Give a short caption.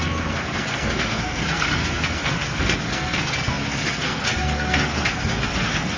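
Heavy downpour mixed with hail: a steady rush of rain dotted with many sharp taps of hailstones striking. Low rumbles come and go underneath.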